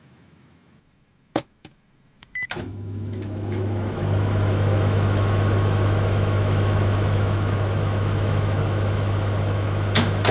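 A sharp click and a brief high beep, then a steady low electrical hum that gets louder about a second later and holds. Several clicks of a door handle come near the end.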